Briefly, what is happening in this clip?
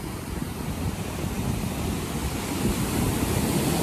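Ocean surf breaking and washing up the beach, with wind buffeting the microphone.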